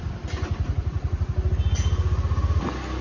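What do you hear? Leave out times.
Auto-rickshaw's single-cylinder engine running with a fast, even pulsing beat as it drives, heard from inside the open passenger cabin.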